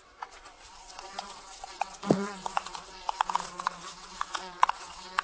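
An insect buzzing close by, coming and going, with sharp clicks and taps scattered throughout; the loudest click comes a little over two seconds in.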